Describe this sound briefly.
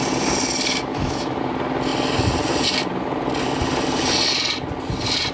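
Wood lathe running, with a turning tool worked against the spinning wood in repeated strokes.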